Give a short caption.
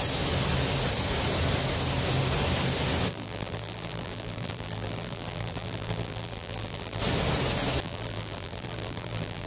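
Compressed-air automotive spray gun hissing steadily while spraying paint.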